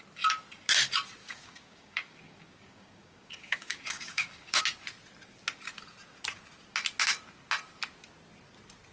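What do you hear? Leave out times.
Scattered sharp plastic clicks and taps as a Fluke 12 multimeter's circuit board and plastic case are handled and fitted back together.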